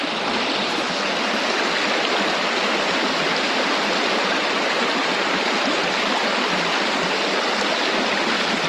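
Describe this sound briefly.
Shallow river water rushing steadily over stones in a gravel riffle around the wading angler, a constant even rush.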